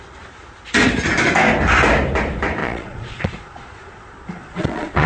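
Rummaging through a pile of stored belongings: cardboard boxes and clutter are shoved and shifted. A loud scraping clatter comes about a second in and lasts a second or so, and a second knock comes near the end.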